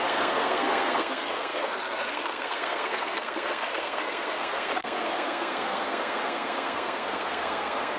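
River water flowing in a steady rush, with a brief break about five seconds in.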